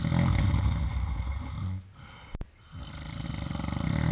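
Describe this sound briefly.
A person snoring.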